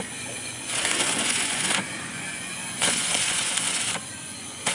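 Stick welding arc crackling and sizzling as an electrode burns against steel, in louder stretches of about a second alternating with quieter ones.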